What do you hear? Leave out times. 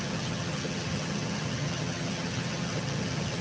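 A truck engine running at a steady idle: an even, low drone that holds the same speed throughout.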